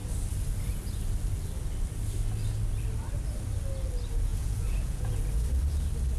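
Eggs, broccoli, asparagus and sausage frying in a skillet and being stirred and scraped with a nylon spatula: a soft sizzle with scraping strokes, over a low steady hum. Birds chirp faintly in the background.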